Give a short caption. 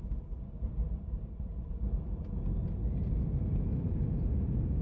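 Airliner jet engines.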